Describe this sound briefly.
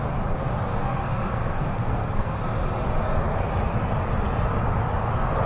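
Twin turbofan engines of an Airbus A321 airliner: a steady whine with hiss while it taxis.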